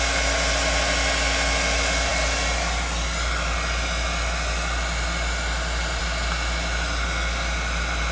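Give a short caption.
Handheld hot-air blower running steadily over wet epoxy resin.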